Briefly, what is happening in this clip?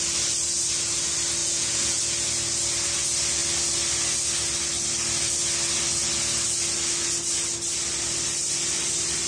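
Compressed-air gravity-feed spray gun hissing steadily as it sprays a top coat of paint.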